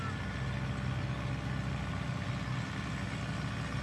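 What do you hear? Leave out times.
Allis-Chalmers CA tractor's four-cylinder engine running steadily under load as it drags a weight-transfer pulling sled, growing gradually louder as it comes closer.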